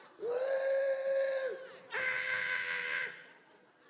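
A man's voice on a stage microphone giving two long, held "woo" cries at a steady pitch, each about a second and a half, the second brighter; a comic imitation of a New Year's countdown cheer.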